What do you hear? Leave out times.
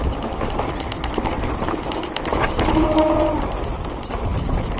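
Mountain bike disc brakes howling under hard braking on a rough, rocky descent.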